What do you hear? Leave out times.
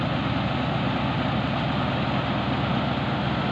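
Massey Ferguson 385 tractor engine running steadily under load, together with the tractor-drawn straw reaper it drives as it cuts wheat stubble into straw.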